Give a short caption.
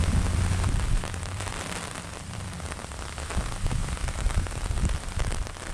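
Steady heavy storm rain falling on an umbrella held overhead and on the flooded street.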